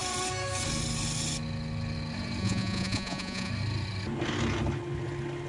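Small bench wood lathe running with a steady motor hum. A hiss fills the first second and a half, and a short rasp comes a little after four seconds.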